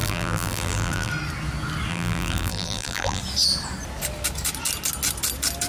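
Red onion being peeled and handled by hand: small clicks and crackles, with one sharp click about two and a half seconds in and a quick run of clicks near the end. A few birds chirp faintly over a low rumble.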